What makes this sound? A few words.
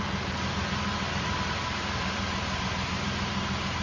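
crane engine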